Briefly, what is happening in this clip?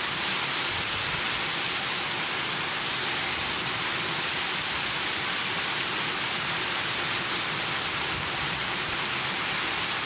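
Monsoon rain pouring down steadily, a dense, unbroken hiss with no let-up.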